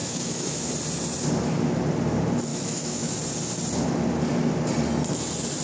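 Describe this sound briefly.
Electric arc welding on steel frames.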